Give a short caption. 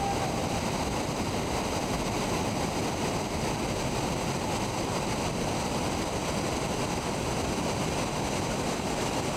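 Whitewater rapids: a loud, steady roar of river water churning over and around boulders.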